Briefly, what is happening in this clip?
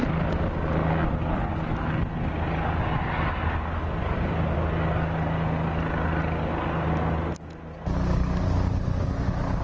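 Turbine helicopters flying past: a steady, loud drone of rotor and engine.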